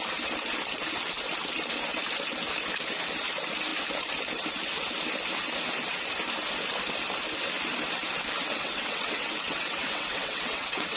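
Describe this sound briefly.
Heavy rain pouring down and splashing: a steady, dense hiss of falling water that does not let up.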